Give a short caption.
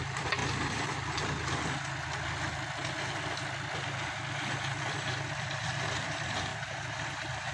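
John Deere tractor's diesel engine running steadily under load while pulling a rotary tiller through soil, the engine note mixed with the tiller's churning rattle.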